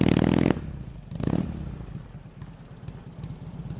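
1946 Indian Chief's flathead V-twin engine running as the motorcycle rides away; the loud, even firing cuts down sharply under a second in, a brief rev swells about one and a half seconds in, and the engine then runs on faintly before growing louder near the end.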